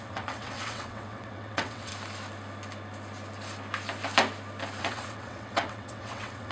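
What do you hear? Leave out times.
Silicone spatula scraping and knocking against a plastic mixing bowl while folding meringue into an almond-flour dacquoise batter.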